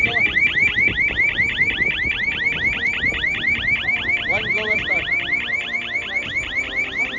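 Pressurized welding habitat's control-unit alarm sounding: a loud, fast repeating rising sweep, about five or six a second. It is signalling low pressure inside the habitat at start-up.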